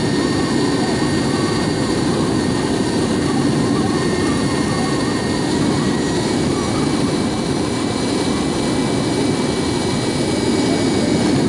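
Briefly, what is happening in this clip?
Metroboard electric skateboard rolling at speed over coarse asphalt: a steady, loud, low road rumble from the wheels, with a thin high whine from the electric drive running along above it.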